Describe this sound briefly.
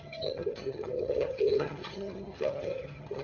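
Ringneck doves cooing over and over in short, bending calls.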